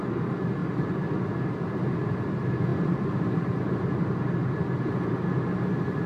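Steady low rumble of a running car heard from inside its cabin, with no other sounds standing out.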